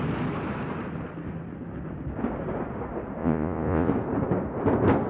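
Thunder rumbling on, with a few sharper cracks about four and five seconds in.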